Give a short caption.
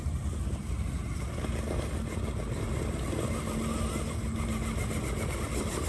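Axial Capra RC rock crawler's electric motor and gear drivetrain whirring as it climbs a loose dirt mound, with the tyres scraping and crunching on the dirt. The drive comes in stop-start stretches with a few short pauses.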